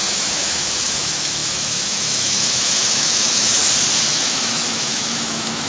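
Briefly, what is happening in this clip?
Heavy rain falling steadily on a flooded street, with the hiss and splash of cars and buses driving through standing water.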